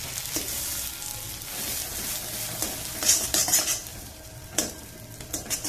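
Butter melting and sizzling in a hot metal kadhai, with a metal spatula scraping and clicking against the pan as it spreads the foaming butter. The sizzle is strongest in the middle and dies down over the last couple of seconds.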